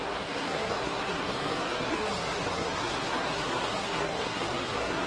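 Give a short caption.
Steady rush of airflow over the onboard camera of a Bixler 2 RC plane in flight, with the faint, even hum of its brushless electric motor and propeller underneath.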